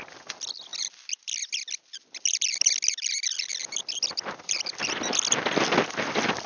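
Nylon fabric of a Green Elephant Utilitent pop-up privacy tent rustling and flapping as it springs open and is handled. It comes as a fast, high-pitched flurry of crinkles and squeaky chirps with almost no low sound.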